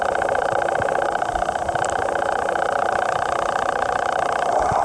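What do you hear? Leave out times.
Steady, muffled rushing hum of water heard through a submerged camera.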